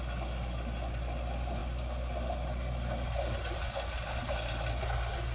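Kubota L5018 diesel tractor running steadily under load as its rotary tiller churns dry soil, the tiller driven off the PTO at 540 rpm.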